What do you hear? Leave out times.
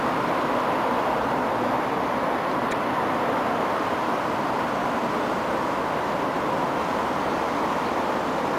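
City street traffic noise: a steady hum of passing cars on a wide avenue.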